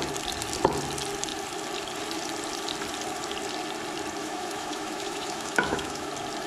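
Sliced red onions frying gently in oil in a nonstick pot, a faint steady sizzle. A wooden spatula stirring them knocks against the pot twice near the start and once near the end.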